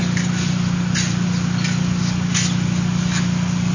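A steady machine hum with faint light ticks recurring under a second apart.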